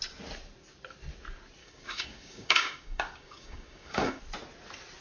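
Scattered clicks and knocks of a metal spoon against a plastic plate and table, with one sharp, loud knock about two and a half seconds in. About four seconds in comes a brief noisy rip as a paper towel is torn from its roll.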